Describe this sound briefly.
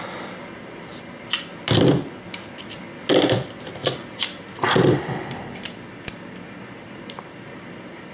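Small metal paintball-marker regulator parts handled and unscrewed by hand.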